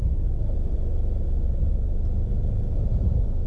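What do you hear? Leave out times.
A compact SUV's engine running under throttle with a heavy, steady low rumble as the driver tries to drive the car off the rocks and out of the sand where it is stuck.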